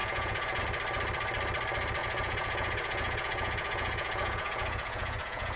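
Vintage Ruston stationary diesel engine running steadily, with a fast, even beat.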